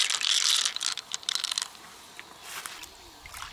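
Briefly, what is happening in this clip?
Water splashing and pouring in several bursts as a large freshwater mussel shell is dipped and rinsed in shallow river water.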